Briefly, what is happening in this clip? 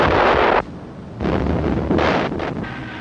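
Air-raid explosions on an old film soundtrack: five or six heavy blasts in quick succession.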